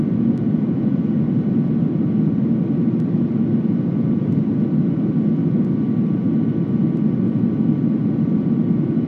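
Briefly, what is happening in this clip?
Steady cabin noise of a jet airliner on its descent: an even, loud rush of air and engine hum, with faint steady whining tones from the engines.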